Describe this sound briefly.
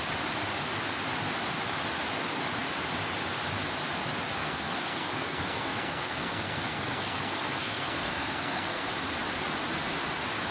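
Stream water rushing over rocks at a small waterfall, a loud, steady rush.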